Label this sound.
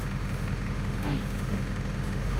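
vehicle engine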